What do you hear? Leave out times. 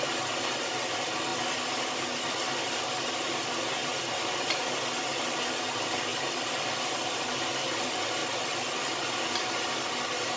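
A steady whir over chicken wings, potatoes and carrots simmering in sauce in a wok.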